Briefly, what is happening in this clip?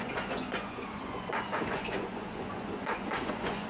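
Clay being wedged by hand on a wooden tabletop.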